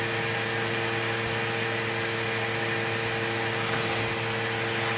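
Steady mechanical hum with a few steady low tones under a faint hiss.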